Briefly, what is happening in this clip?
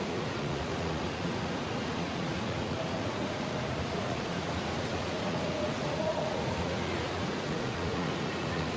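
Steady loud rush of water from an indoor standing-wave surf pool: pumped water pouring and churning over the stationary wave.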